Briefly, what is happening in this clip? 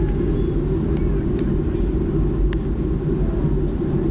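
Cabin noise inside a Boeing 737-300 rolling on the ground after landing: a steady, loud, deep rumble from the CFM56 engines and the wheels on the pavement. A few faint clicks and rattles sound over it.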